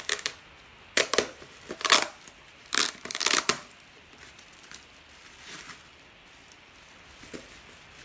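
Bubble wrap around a laptop crinkling and rustling as it is handled and pulled open, in several loud bursts in the first half, then only faint handling noises.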